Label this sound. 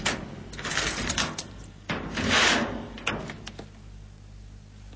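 door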